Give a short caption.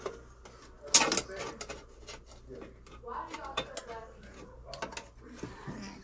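Irregular clicks and light rattles of hands working at the wires of a replacement furnace control board inside the sheet-metal cabinet, with indistinct speech behind them.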